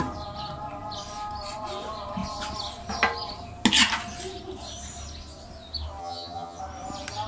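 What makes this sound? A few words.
cooking pot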